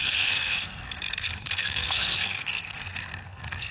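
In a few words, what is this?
surf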